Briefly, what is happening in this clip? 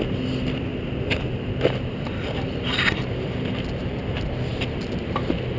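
Steady rushing noise on a GoPro's microphone as it is carried along.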